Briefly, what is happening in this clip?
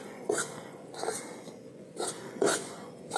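Steel spoon scraping and knocking against a metal kadhai (wok) while stirring roasted chickpea powder in ghee.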